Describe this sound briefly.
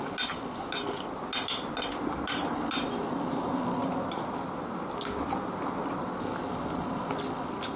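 Eating sounds: a metal spoon clinking now and then against the bowl.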